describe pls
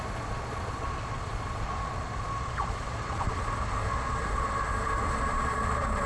Content warning
The recording was made by the tracks not not at the train station. I recorded this on a trail near the Firth of Forth. Waiting for the train :) I think I can hear the sound of the tracks and the passing train with interest. Enjoy.
rail, rail-road, railroad